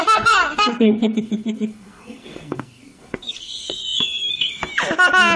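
Baby squealing and shrieking excitedly: a loud falling squeal about half a second in, a long, very high squeal in the middle, and more gliding squeals near the end, with a few sharp taps among them.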